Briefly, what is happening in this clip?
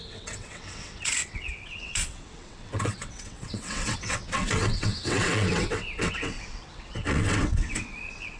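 Scattered clicks and taps of small parts and hand tools worked on a steel battery-charger case.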